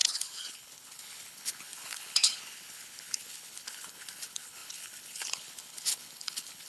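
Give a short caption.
Eggs frying in a small skillet over a campfire. A couple of sharp taps as the egg is cracked.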